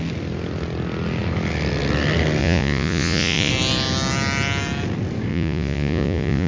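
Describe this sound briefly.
Many dirt bike engines running at once, revved up and down so their pitches rise and fall over one another.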